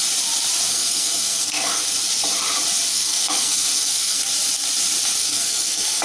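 Chopped onions sizzling steadily in hot oil in a kadai as they are stirred and fried until browned, with a sharp tap about one and a half seconds in and another about four and a half seconds in.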